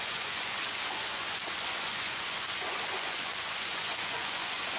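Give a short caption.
Steady rain falling on a roof, an even hiss with scattered sharper drop taps.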